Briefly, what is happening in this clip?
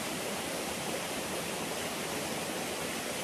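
Shallow, rocky forest stream flowing over stones: a steady, unbroken rush of water.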